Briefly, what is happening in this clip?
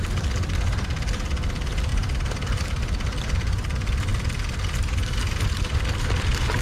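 Wind buffeting the microphone of a camera on a moving bicycle: a steady low rumble with an even hiss over it.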